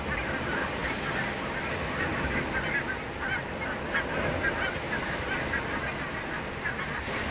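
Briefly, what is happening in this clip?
A flock of barnacle geese calling, many short yapping honks overlapping without a break.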